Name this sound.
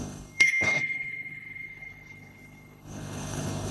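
chime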